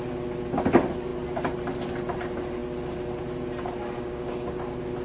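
Kitchen handling sounds: a short clatter of knocks about half a second in, then a few lighter clicks, over a steady appliance hum.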